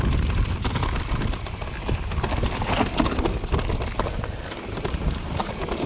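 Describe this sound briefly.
Mountain bike ridden fast down rocky singletrack: tyres crunching and rattling over loose stones and rock, with knocks and clatter from the bike, under a steady rumble of wind buffeting the camera microphone.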